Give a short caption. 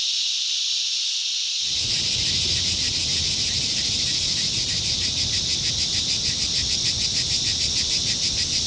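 A chorus of cicadas buzzing.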